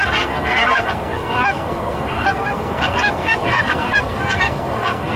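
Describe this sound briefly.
A flock of Canada geese honking in flight.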